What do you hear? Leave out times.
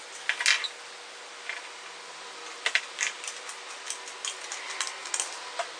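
Small plastic containers, a mixing jug and a plastic measuring scoop handled on a workbench by gloved hands: scattered taps, clicks and rustles in short clusters.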